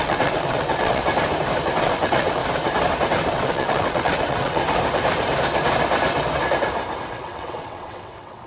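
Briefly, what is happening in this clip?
Passenger coaches of an express train running past at speed close by: a loud, steady rush of wheels on rail with clickety-clack.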